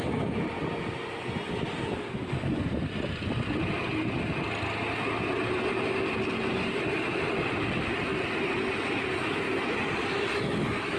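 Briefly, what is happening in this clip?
Diesel engine of an American conventional truck running under load on the road, mixed with road and wind noise.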